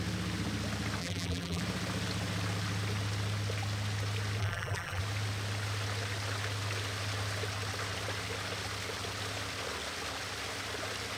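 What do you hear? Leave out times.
Backyard pond waterfall with water splashing and trickling steadily.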